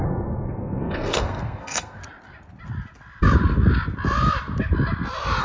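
A flock of crows and ravens cawing loudly from about three seconds in. Before that come the fading end of a 12-gauge shotgun shot and two sharp clicks about half a second apart.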